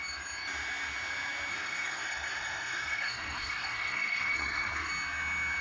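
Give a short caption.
Handheld electric blower running steadily with a high whine while blowing dust out of a desktop computer case.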